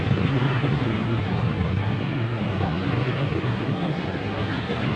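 Steady rushing outdoor noise of wind and surf by the sea, with no distinct events.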